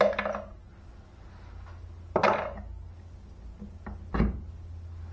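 Metal clinks and clatter of a spanner and engine parts being handled on a workbench as the ignition plate is taken off a Simson moped engine: four separate clatters a second or two apart, one of them a dull thud.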